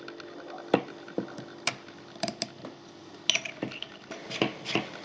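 Irregular sharp clicks and light taps from a Leapers UTG 4x32 AO riflescope being handled, its adjustment turret turned, with paper rustling in the second half. A faint steady hum runs underneath.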